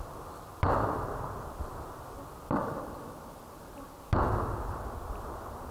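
Three sharp bangs from aerial fireworks, a little under a second in, near the middle and about four and a half seconds in. Each trails off in a rolling echo.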